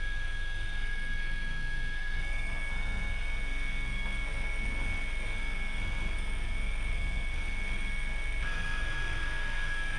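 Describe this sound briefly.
Eurocopter UH-72A Lakota helicopter in flight, its twin turboshaft engines and rotor running steadily: a constant high whine over a low rumble. The whine's pitch and mix change abruptly a few times.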